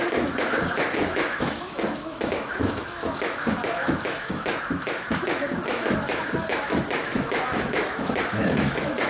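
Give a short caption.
Two speed jump ropes whipping round and ticking on the gym floor in fast double-unders.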